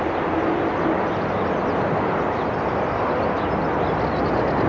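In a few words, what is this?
traffic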